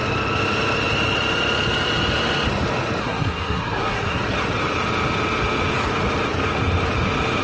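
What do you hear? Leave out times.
Motorcycle engine running as the bike pulls away and rides along a road.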